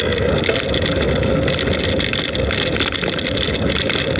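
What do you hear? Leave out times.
Steady rolling rumble and wind noise from a camera riding along a gravel forest track, with frequent small knocks and rattles from bumps in the surface.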